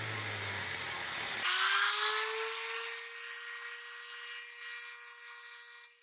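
A motor-driven polishing wheel on a tapered spindle running with a low hum as it polishes the brass tank. About one and a half seconds in, this gives way to a handheld rotary tool's high whine, which rises in pitch as it speeds up and then runs steadily as its wheel and sanding drum are worked over the brass.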